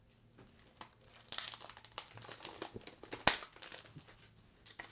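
Plastic shrink-wrap crinkling faintly as it is peeled off a CD and Blu-ray case, with one sharp click about three and a half seconds in.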